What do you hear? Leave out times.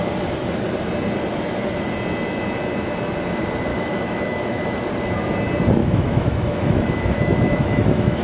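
Taiwan Railways E200-class electric locomotive (E209) pulling a Chu-Kuang express out of the station and past, its machinery running with a steady whine over the rumble of the train, growing louder as it gathers speed.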